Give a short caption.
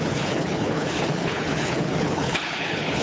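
Steady, loud running noise of pouch-making production machinery.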